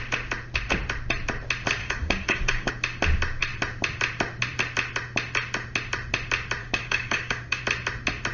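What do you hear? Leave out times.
Rapid, dense ticking clicks in an overlapping rhythm, with a steady low hum underneath.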